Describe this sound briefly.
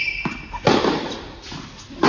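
Tennis rally.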